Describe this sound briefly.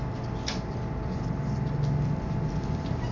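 Marker writing on paper, with a few faint scratchy ticks from the strokes, over a steady low hum.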